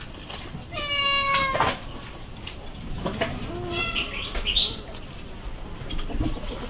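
An animal's call, one drawn-out pitched note just under a second long, about half a second in; short high chirps follow around three and a half to four and a half seconds in, and another short call near the end.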